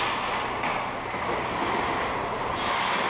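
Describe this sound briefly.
Ice hockey in play in an indoor arena: skate blades scraping the ice under a steady din.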